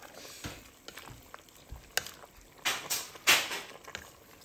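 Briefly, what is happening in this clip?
Pork and vegetable soup boiling in a stainless steel pot, stirred with a wooden spatula. Several sharp knocks of the utensil against the pot are heard.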